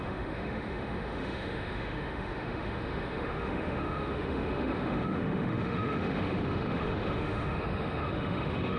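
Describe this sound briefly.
Airbus A380 taking off and climbing past, its four jet engines at take-off thrust.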